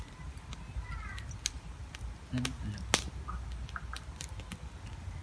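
Open wood fire crackling under a wok, with scattered sharp pops over a steady low rumble.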